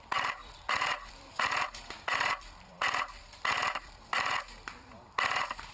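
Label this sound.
airsoft gun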